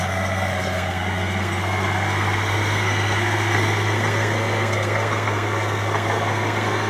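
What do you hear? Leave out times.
Crawler bulldozer's diesel engine running at a steady pitch as a continuous low drone.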